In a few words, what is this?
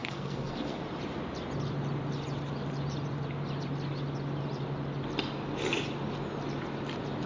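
pouring liquid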